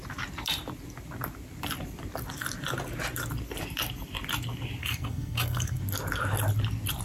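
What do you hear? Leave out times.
Close-miked chewing and biting of food, steak and mashed potatoes with gravy, with a fork and spoon clicking and scraping on a foam plate.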